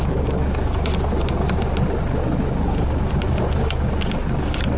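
Motorboat engine running steadily under wind buffeting the microphone, with scattered light ticks as spinning reels are wound in.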